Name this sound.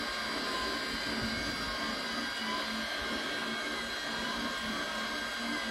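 machine hum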